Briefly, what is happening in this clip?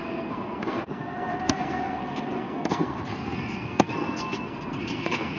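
Tennis balls struck and bounced on a hard indoor court, heard as about seven irregular sharp knocks over a steady hall background.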